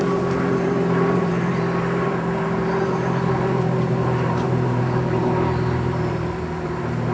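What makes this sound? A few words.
motor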